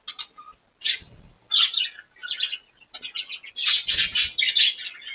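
Budgerigars chattering: quick clusters of short, scratchy chirps and warbles, busiest and loudest about four seconds in.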